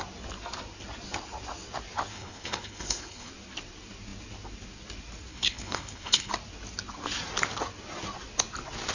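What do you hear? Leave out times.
ASMR-style close-up chewing and crunching of crisp fresh lettuce and raw salmon salad.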